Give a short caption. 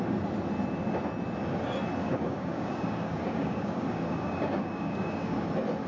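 Running noise inside a JR East HB-E300 series hybrid railcar at speed: a steady rumble of wheels on rail with occasional rail-joint clicks.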